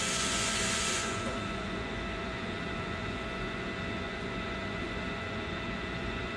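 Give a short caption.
Compressed air hissing out from under Hovair air casters as they float a loaded shop gondola.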